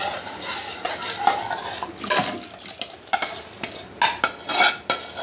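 A metal spoon scraping around a steel bowl and clinking against its rim as a runny cocoa-and-milk mixture is scraped out into a steel pot. There are irregular sharp clinks, the loudest near the end.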